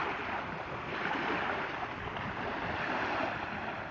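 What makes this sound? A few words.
water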